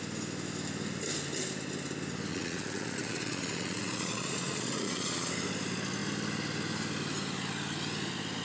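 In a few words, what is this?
lawn mower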